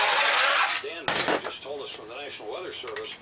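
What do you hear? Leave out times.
A power tool working wood.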